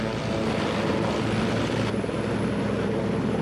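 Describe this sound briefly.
Sikorsky S-76A twin-turbine helicopter running on the ground, a steady rotor and turbine drone while it taxis.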